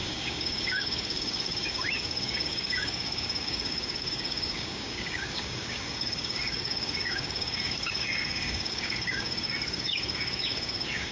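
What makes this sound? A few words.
birds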